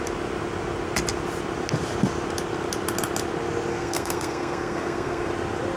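A few light clicks of a computer keyboard in short clusters, over a steady hum.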